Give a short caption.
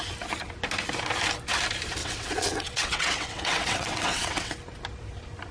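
Sheets of old paper receipts and invoices rustling and crinkling as they are handled, lifted and turned over, in short irregular swishes and crackles.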